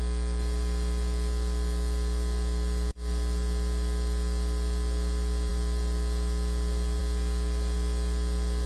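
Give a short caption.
Steady electrical mains hum with its stack of harmonics, coming through the broadcast's sound system while no one is at the microphone.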